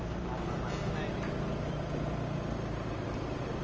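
A car engine running with a steady low hum, under faint voices.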